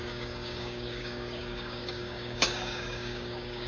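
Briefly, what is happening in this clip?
A pancake frying in oil in a covered pan, a quiet steady sizzle over a steady electrical hum.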